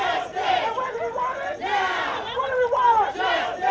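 A crowd of protesters shouting chants, many raised voices together in loud bursts.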